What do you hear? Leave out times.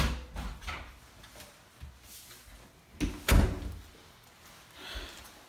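Closet door and its contents being handled: a few knocks and bumps.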